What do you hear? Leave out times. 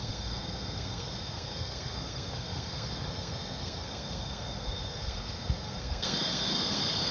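Steady outdoor ambience: a high, even insect drone over low wind rumble on the microphone.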